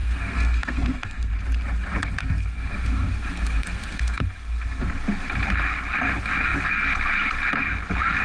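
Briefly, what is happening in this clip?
A 29er skiff planing fast in strong wind, heard through a boat-mounted action camera: heavy wind buffeting on the microphone over rushing water and spray slapping the hull and lens, with frequent short knocks.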